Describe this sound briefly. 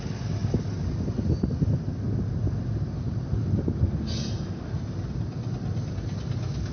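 Road and engine noise from inside a moving car, a steady low rumble.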